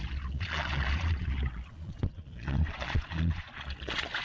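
A hooked red drum thrashing at the surface, splashing in bursts, at the start and again near the end, with a few sharp knocks. A low wind rumble on the microphone runs underneath.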